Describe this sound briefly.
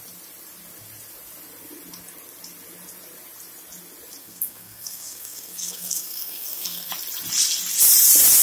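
Shallots, garlic and curry leaves sizzling in hot oil in a metal kadai, with a few clinks of a slotted spoon against the pan.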